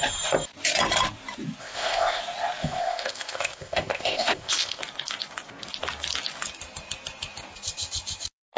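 Kitchen handling sounds in quick succession: milk poured into a small saucepan, a spatula scraping and pressing a chocolate mixture through a metal sieve, and small clinks and scrapes of bowls and utensils.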